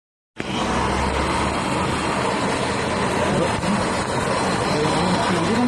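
Handheld gas torch burning with a steady, loud hiss as its flame is held on a fire cloth; the sound starts abruptly about half a second in.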